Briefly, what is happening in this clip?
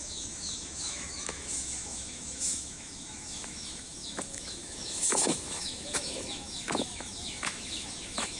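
Rural outdoor ambience.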